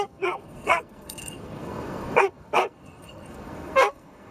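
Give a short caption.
Alaskan Malamute giving six short, falling barks.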